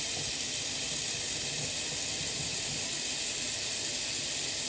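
Kitchen faucet running a steady stream of water into a stainless steel sink, an even hiss that does not change.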